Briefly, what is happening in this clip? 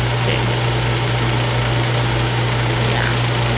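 Steady hiss of a lampworking torch flame, with a constant low hum underneath.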